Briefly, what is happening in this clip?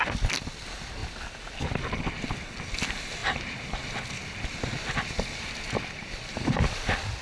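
Water rushing and slapping under a Tona kiteboard as it rides across choppy sea, with wind buffeting the microphone. There are a few sharp splashes.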